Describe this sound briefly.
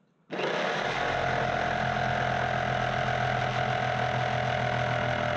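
Electric jigsaw sawing through a wooden 2x4.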